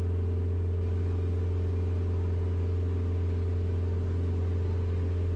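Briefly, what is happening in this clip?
Car engine running at steady, constant revs, a sustained drone.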